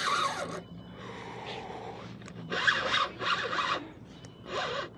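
Fishing reel cranked in short rasping bursts while a large red drum is played on the line.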